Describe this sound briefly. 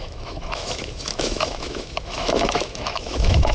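Footsteps crunching through dry leaf litter, twigs and grass, with irregular crackles and scrapes of brush.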